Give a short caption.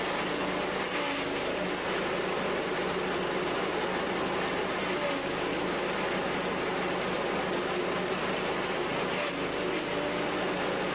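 Small petrol engine running a BT5000 chaff-cutter, chopping stalks of odot (dwarf elephant) grass as they are fed in. The engine runs steadily.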